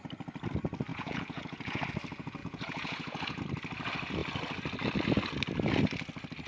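Pond water splashing and sloshing as a net is hauled through it and the fish bunched inside churn the surface, over a fast, steady low pulsing. The splashing swells louder a couple of times.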